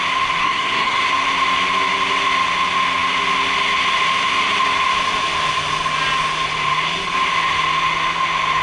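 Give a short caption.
A Polaris Switchback Assault 144 snowmobile's two-stroke engine running through a Bikeman Velocity aftermarket trail can exhaust as it rides along a trail.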